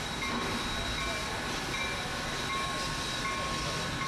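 Steam locomotive standing with steam hissing steadily from around its cylinders over a low rumble, with a faint steady high tone.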